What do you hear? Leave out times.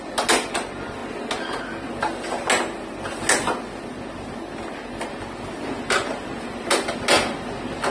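Irregular sharp clicks and knocks of plastic as the front panel and casing of a Sharp split air conditioner's indoor unit are handled and unclipped during disassembly.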